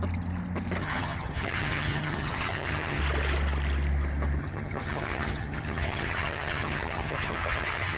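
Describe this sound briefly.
Young ducks bathing in a small paddling pool, splashing and flapping water about, with water trickling steadily.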